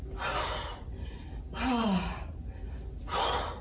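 A woman breathing hard through straight leg crunches: three forceful exhales, about half a second, two seconds and three and a half seconds in, the middle one with a short falling sigh of voice.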